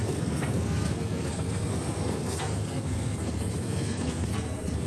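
Steady rumble of a moving train, with wind buffeting the microphone and a few faint clicks.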